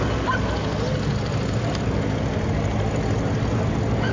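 Ford GT's twin-turbo V6 running at low speed with a steady low hum, no revving.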